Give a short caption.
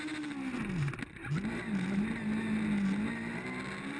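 Onboard sound of a Formula Student race car's engine at racing speed. The revs keep rising and falling as the car accelerates and brakes through the cone-lined corners.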